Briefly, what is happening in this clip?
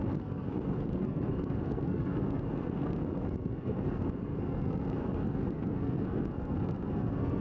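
Triumph motorcycle engine running steadily at cruising speed, mixed with wind rushing over the microphone.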